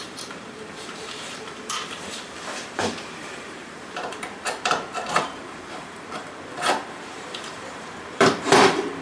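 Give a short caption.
Handling noises: scattered light clicks and rubbing as objects and a metal camera mount are handled at a table.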